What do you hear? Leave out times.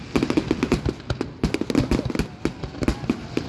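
Fireworks display.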